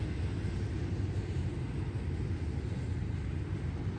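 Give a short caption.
Double-stack intermodal well cars rolling past, a loud, steady rumble of steel wheels on rail.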